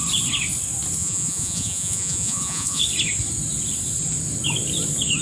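Outdoor countryside ambience: a steady high-pitched insect drone, with a few short, high bird chirps every second or two.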